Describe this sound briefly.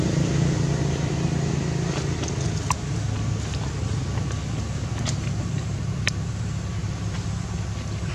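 Steady engine hum of motor traffic.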